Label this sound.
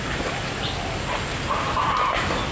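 animal call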